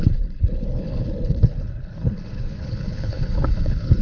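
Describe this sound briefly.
Muffled underwater noise from a scuba diver's camera housing in a flooded cave: a low rumble of exhaled bubbles and water moving past, with scattered knocks and scrapes.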